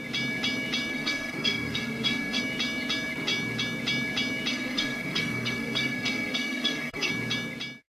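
Train running, with two steady high-pitched tones held throughout over an even clicking of about four clicks a second and a deeper pulse about once a second. It cuts off suddenly near the end.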